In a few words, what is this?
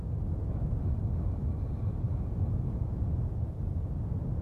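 rumble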